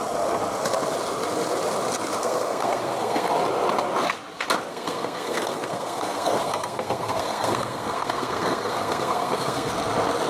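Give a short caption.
Skateboard wheels rolling over rough concrete, with several sharp clacks of the board hitting the ground. The rolling noise shifts in loudness and character from clip to clip.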